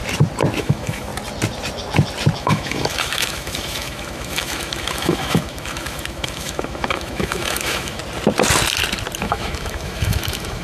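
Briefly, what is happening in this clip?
A knife cutting green bell peppers on a wooden chopping block: short bursts of crisp crunching as the blade goes through the flesh.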